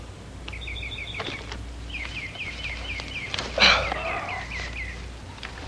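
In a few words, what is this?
groan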